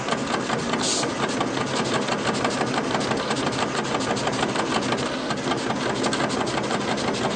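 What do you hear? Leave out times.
Vinyl cutting plotter running as its blade head moves across the sheet, its drive motors giving a steady, rapidly pulsing mechanical buzz.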